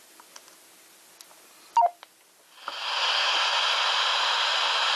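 BaoFeng UV-5R5 handheld transceiver giving a short two-note key beep about two seconds in. Under a second later its FM broadcast receiver switches on, untuned, and plays a steady hiss of static. Another short beep comes at the very end.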